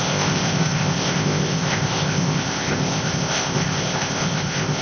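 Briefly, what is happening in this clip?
Desna-Polesye combine harvester running steadily while its unloading auger pours flax seed into a truck bed: a constant, even machine drone.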